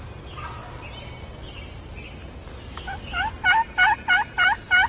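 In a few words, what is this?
turkey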